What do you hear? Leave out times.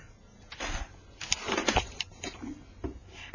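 Handling noise from the camera being moved about.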